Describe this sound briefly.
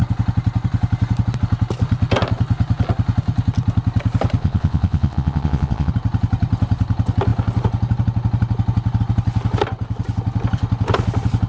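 Honda Rancher ATV's single-cylinder four-stroke engine idling with a fast, even pulsing beat, over a few sharp knocks and clatters as a plastic tote is loaded onto its rack.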